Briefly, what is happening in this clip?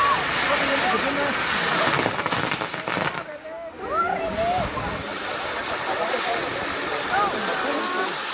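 Pyrotechnic castillo (fireworks tower) burning: a steady loud hiss of spark fountains and wheels.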